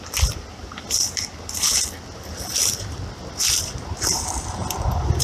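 Footsteps crunching through dry fallen leaves at a walking pace, about one step a second.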